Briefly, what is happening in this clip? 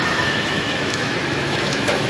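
Steady street background noise with a few sharp knocks and clatters of serving at a food stall.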